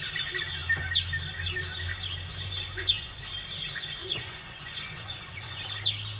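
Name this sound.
bird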